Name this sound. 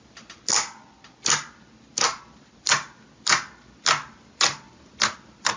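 slime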